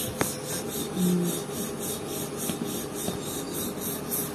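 Wooden rolling pin rolling out roti dough on a round board: a soft, steady rubbing sound, with a faint click just under half a second in.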